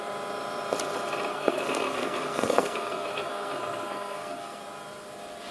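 Power Macintosh 7500 running as it boots Mac OS 8.6, a steady hum of several fixed tones from its fan and spinning drive. A cluster of clicks and rattles comes about one to two and a half seconds in.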